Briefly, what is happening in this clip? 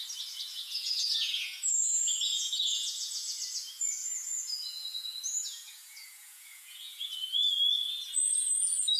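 Songbird singing.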